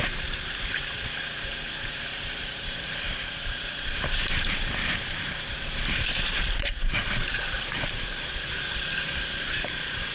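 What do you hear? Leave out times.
Wading and dip-netting in a shallow stream: rushing water swishing around legs and net, with louder splashes several times as the net sweeps through the water. A faint steady hum runs underneath.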